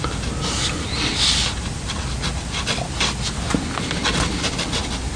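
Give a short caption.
Pencil scratching faintly across taped-down watercolor paper in short, irregular sketching strokes.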